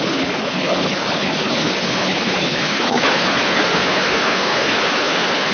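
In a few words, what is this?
ambient noise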